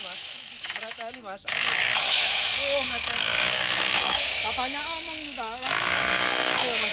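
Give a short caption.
A 900-watt APR AP35 rotary hammer drill in chipping mode, its SDS Plus pointed chisel hammering into a hard concrete paving block in three loud bursts.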